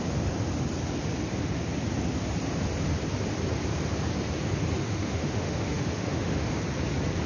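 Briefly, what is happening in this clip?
Loud, steady rush of river water cascading over boulders in a small waterfall, heard at close range.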